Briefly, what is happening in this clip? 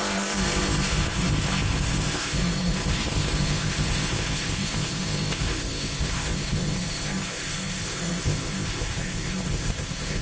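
Electric quadcopter's motors and propellers buzzing steadily in flight, heard close up from the onboard camera, with a low rumble beneath.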